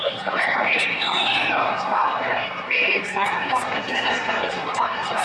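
People talking, several voices overlapping and indistinct.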